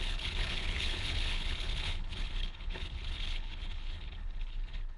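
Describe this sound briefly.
Suzuki V-Strom DL650XT motorcycle with its 645 cc V-twin engine riding along a city road, heard at a helmet-mounted camera with heavy wind and road rush over the engine.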